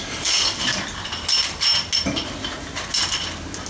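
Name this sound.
faucet hoses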